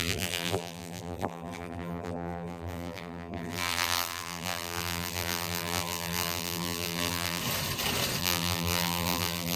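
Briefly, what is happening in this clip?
A plastic bag rustling and crinkling as shredded mozzarella cheese is shaken and squeezed out of it into a bowl.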